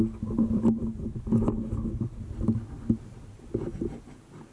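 Low rumbling handling and wind noise on a rifle-scope-mounted camera, with a low steady hum through the first three seconds and a few light knocks. It dies away near the end.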